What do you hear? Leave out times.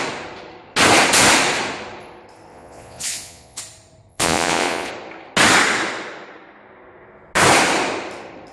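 Handgun shots fired one at a time at uneven intervals, about twenty in all, some in quick pairs, each with a long echo of an enclosed shooting range.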